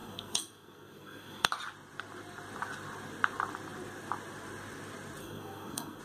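A few light clicks and knocks on a stainless steel bowl as chopped onion is added to beaten eggs, the sharpest about half a second and nearly two seconds in, over a faint steady hiss.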